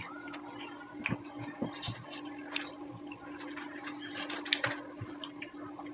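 Eating noises at a table: a metal spoon clinking and tapping against a glass and cup in scattered light clicks, over a steady low hum.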